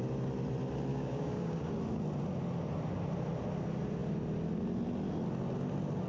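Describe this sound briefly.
Racing mini bike's small engine running hard, its pitch climbing and dropping over and over as the rider works the throttle through a lap.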